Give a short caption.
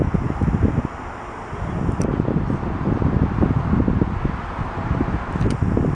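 Wind buffeting the camera microphone.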